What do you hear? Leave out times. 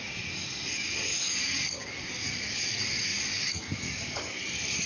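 Young cockatiel's food-begging call.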